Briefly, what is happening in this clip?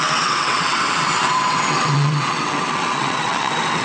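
MiG-21 jet engine heard from inside the cockpit while rolling along the runway.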